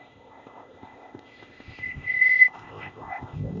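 A person whistles one steady high note for well over half a second, about two seconds in, calling a dog. Faint scuffing and rustling of steps over snowy ground runs underneath.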